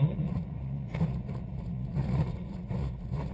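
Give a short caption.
Rally car engine heard from inside the cabin, driven hard on a snowy stage: the revs rise and fall repeatedly with gear changes, with a few sharp knocks along the way.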